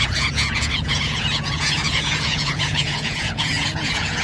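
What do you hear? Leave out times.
A large flock of black-headed gulls calling, many high-pitched calls overlapping.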